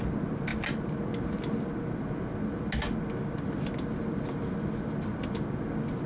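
Computer keyboard and mouse: scattered key taps and clicks, two louder clicks about half a second in and about two and a half seconds in, over a steady background hum.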